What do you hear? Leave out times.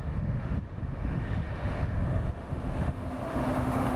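Airbus A320 jet engines at takeoff power as the airliner climbs away.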